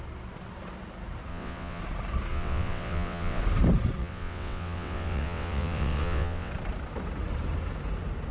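A vehicle in motion, with a steady low rumble and noise. One loud thump comes about three and a half seconds in.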